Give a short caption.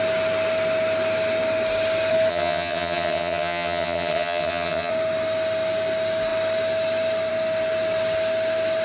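Handheld vacuum cleaner running steadily with a constant whine, its nozzle held to a laptop's cooling fan and air vent to suck out years of accumulated dust.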